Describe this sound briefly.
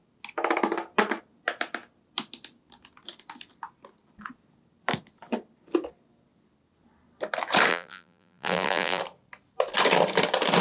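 Hard plastic parts of a toy ambulance doctor playset being handled: a string of separate clicks, knocks and short rattles as the case's lid is opened and the plastic doctor tools are taken out and set in place.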